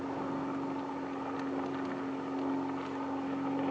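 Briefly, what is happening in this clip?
Propeller aircraft engine droning steadily, its pitch shifting slowly.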